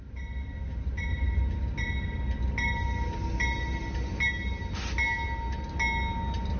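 Train sound: a deep steady rumble with a short ringing ping repeating a little more than once a second, and a brief hiss about four and a half seconds in.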